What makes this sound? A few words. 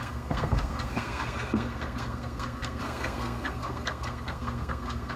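clock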